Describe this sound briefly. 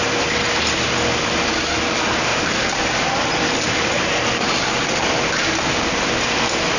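Steady din of food-packing line machinery and banding equipment.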